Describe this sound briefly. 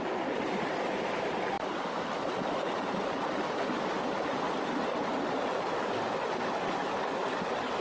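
A stream running over rocks: a steady, continuous rush of water whose tone shifts slightly a few times.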